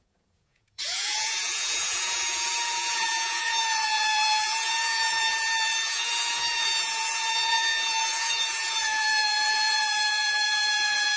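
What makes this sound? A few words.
router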